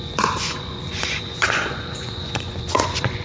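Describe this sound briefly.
A pickleball rally.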